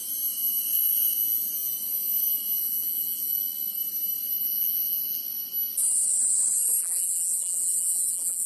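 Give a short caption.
Cicadas droning in a steady, shrill chorus.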